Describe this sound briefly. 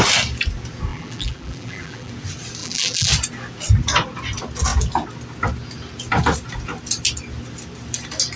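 Scattered small clicks, taps and scrapes of a screwdriver and wiring being worked into a wall-mounted electrical box, with a few louder knocks.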